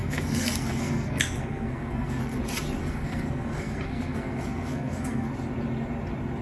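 Drinking from a plastic sparkling-water bottle: faint sips, swallows and bottle handling with a few light clicks, over a steady low room hum.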